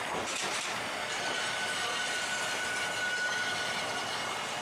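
TTC T-1 subway train running over the tracks: three quick clacks about half a second in, then a thin, steady high squeal for about three seconds over the train's steady rumble.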